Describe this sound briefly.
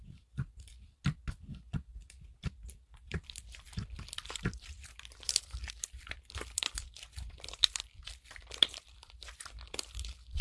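Hands poking, squeezing and stretching thick white slime: many small sticky clicks and pops as air pockets burst, with louder crackling stretches while it is pulled and kneaded.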